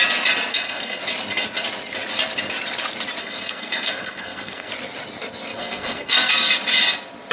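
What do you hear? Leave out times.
A whisk stirring and scraping around the inside of a large stainless-steel stockpot, clinking against the sides, as warm water is whisked into a light roux.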